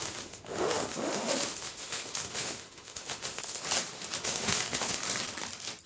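Plastic packaging crinkling and rustling in uneven bursts as a saree is unwrapped and pulled out of its packet; it stops shortly before the end.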